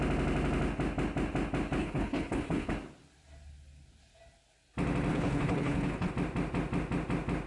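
Sony HT-A9 wireless speakers playing their Sound Field Optimization measurement signal, a rapid train of pulses, as the system calibrates itself to the room. Two bursts of about three seconds each, with a pause of about two seconds between them.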